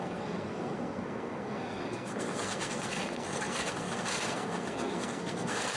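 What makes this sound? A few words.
perlite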